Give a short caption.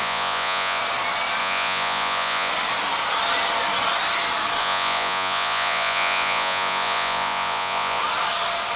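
Vax Mach Air 1200 W bagless upright vacuum cleaner running with its hose and mini turbo brush in use, a steady rushing noise with a whine whose pitch rises and falls again and again as the nozzle is worked over the sofa.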